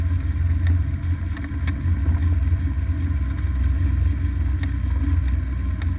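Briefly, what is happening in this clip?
Golf cart driving along a paved road, heard as a steady deep rumble of wind buffeting and road noise on a cart-mounted action-camera microphone.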